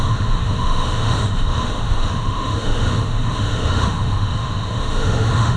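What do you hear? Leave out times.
Yamaha WR250R's single-cylinder four-stroke engine running continuously as the motorcycle is ridden, its loudness swelling and easing throughout.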